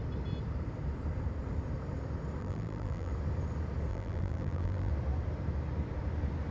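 Car driving slowly, a steady low rumble of engine and road noise heard from inside the car.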